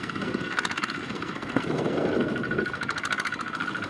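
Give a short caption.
Single-cylinder diesel engine of a Kubota two-wheel walking tractor (RT140), a fast, steady chugging as it works under load pulling a trailer loaded with rice sacks through deep mud. Its note shifts now and then.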